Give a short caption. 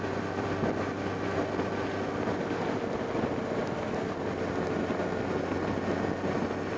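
Motorcycle engine running while riding, with wind and road noise on the microphone.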